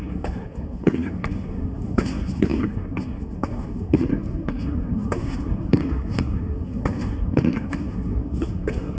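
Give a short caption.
A ball repeatedly hit against a wall in a solo rally.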